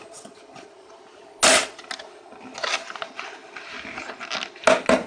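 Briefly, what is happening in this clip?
Thin PVC sheet's holding tabs snapping as a CNC-milled part is pressed out by hand.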